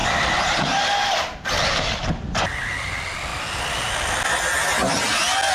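Arrma Typhon 6S 1/8-scale RC buggy's brushless motor whining under throttle, its pitch rising as the car accelerates. The whine cuts out briefly twice as the throttle is let off, then climbs again, and near the end it rises and falls as the car launches off a jump.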